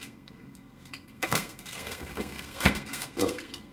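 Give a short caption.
Rolling pizza cutter wheel slicing through a baked pizza on a paper-lined metal baking tray: four sharp knocks as the wheel presses through to the tray.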